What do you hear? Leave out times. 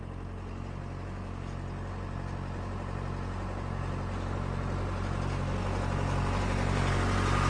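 Backhoe loader's diesel engine running steadily.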